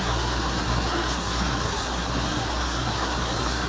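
Steady low rumble of a whale-watch boat's engine under a constant hiss of wind and sea.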